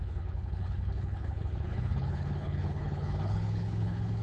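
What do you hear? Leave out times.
Twin-turbo Ford F-100 pickup's engine heard from inside the cab while driving.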